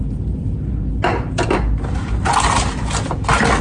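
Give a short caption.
A spoon scraping brown sugar out of a measuring cup and stirring it into melted butter in a disposable aluminum foil pan, in short irregular scrapes with some crinkling of the foil.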